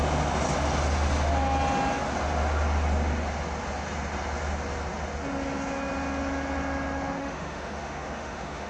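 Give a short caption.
Passenger express train's rear generator car going past, its low diesel drone and wheel and rail noise fading steadily as the train pulls away down the track.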